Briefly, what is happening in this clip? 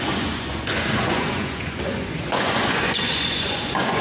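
Badminton rackets striking a shuttlecock during a doubles rally: several sharp, short cracks at uneven intervals, each ringing briefly in a large hall.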